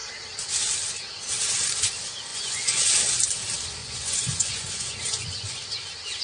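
A tiger pushing through dry grass, which rustles in several swishes, with a few faint bird chirps near the start.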